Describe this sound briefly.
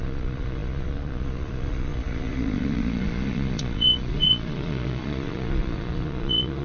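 CAT loader's diesel engine running, its speed shifting up and down several times as the machine works.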